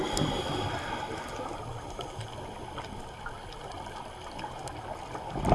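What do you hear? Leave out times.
Scuba regulator exhaust bubbles heard underwater.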